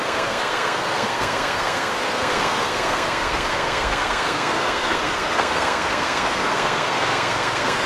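A large stream rushing, a steady even sound of running water.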